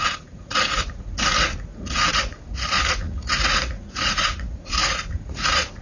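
A hand-held long-point pencil sharpener's blade shaving the wood of a pencil as it is twisted round, peeling off a long unbroken curl. Nine short, quiet strokes follow at an even pace, about one every two-thirds of a second.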